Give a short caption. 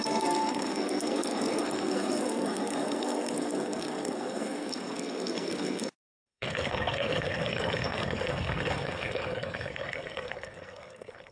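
Water trickling and splashing down a small aquarium paludarium waterfall, steady and unbroken.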